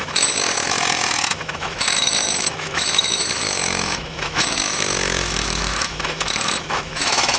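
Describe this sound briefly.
Hydraulic breaker on a Kubota skid steer pounding old concrete, a rapid continuous hammering over the machine's running engine.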